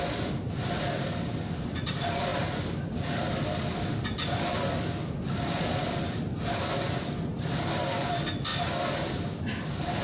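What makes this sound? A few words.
exercise machine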